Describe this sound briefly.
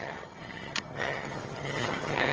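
Hard breathing from exertion, with a few light taps of hands and feet on the rubber gym floor, during a burpee-style floor exercise.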